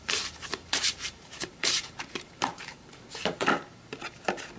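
Tarot cards being handled by hand, with a card drawn from the deck and laid on the spread: a run of irregular sharp card snaps and taps, the loudest about three and a half seconds in.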